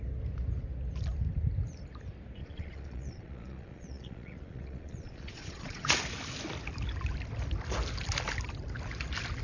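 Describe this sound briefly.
Water sloshing and splashing around people wading chest-deep through a pond, pushing clumps of pulled-up weed.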